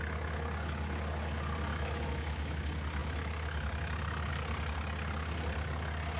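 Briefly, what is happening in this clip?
The diesel engine of a 40 hp Kioti tractor runs steadily, driving a Woodland Mills WC68 PTO wood chipper.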